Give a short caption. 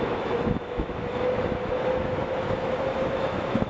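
Vehicle driving through a road tunnel: a steady rumble of tyres and engine, echoing off the tunnel walls, with a droning hum that slowly wavers in pitch and a few low thumps from the road surface.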